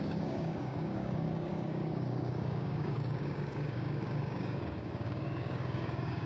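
Motorcycle engine running steadily under way, heard from the rider's seat, easing slightly about four and a half seconds in.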